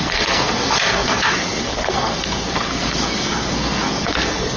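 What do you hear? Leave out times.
Pens and pencils scratching on paper as several people write: a steady hiss broken by irregular small taps and clicks.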